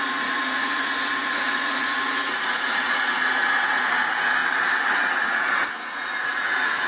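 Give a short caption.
A motor-driven fan whirring steadily with a constant hum.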